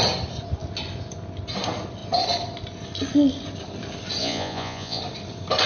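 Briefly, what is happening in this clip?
Dishware clinking and scraping as a small child eats from a dish: a handful of separate knocks.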